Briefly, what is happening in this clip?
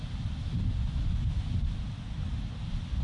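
Wind buffeting the microphone.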